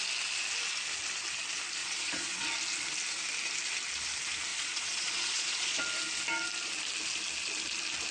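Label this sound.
frying fish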